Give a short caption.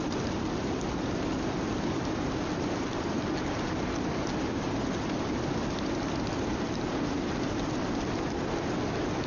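Steady, unchanging hiss like rain or storm ambience, fullest in the low-middle range, with faint scattered ticks.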